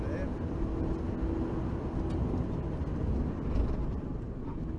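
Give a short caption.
Rally car engine heard from inside the cabin at full pace, its pitch climbing and dropping as it shifts up through the gears, over steady tyre and road noise.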